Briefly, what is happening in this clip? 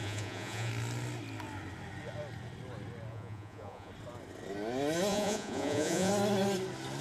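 Engines of several small youth dirt bikes running on a dirt track, revving up and easing off again and again as the riders take the corners.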